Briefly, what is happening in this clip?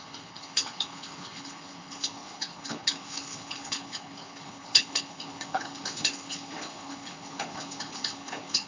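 An egg frying and sizzling in a pan, with a spatula scraping and tapping against the pan in irregular clicks. A faint low hum runs underneath.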